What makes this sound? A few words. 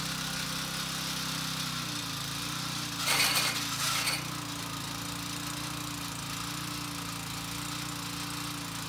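tiller engine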